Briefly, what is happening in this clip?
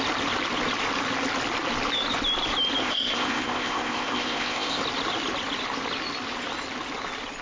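Steady splashing and trickling of a small stream or waterfall, with a bird chirping in short high notes and a few quick falling trills.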